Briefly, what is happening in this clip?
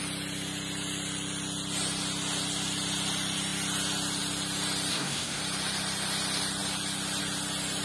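Strong jet of water from a hose spraying onto dry ploughed soil, a steady hiss, over a steady low hum.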